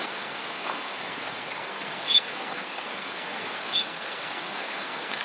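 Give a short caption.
An inflatable pontoon boat and gear being handled at the water's edge.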